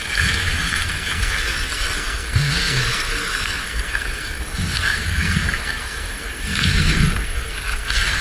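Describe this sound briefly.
River water rushing and splashing around a racing kayak running a shallow rapid, with the paddle blade dipping in now and then.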